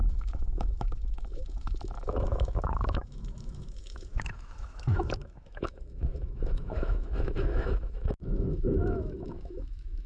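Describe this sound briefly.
Muffled underwater noise picked up by a camera in its waterproof housing: irregular rumbling and gurgling of water moving around it, with scattered sharp clicks.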